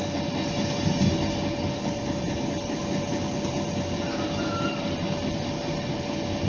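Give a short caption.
A train running along the track, heard from inside the driver's cab.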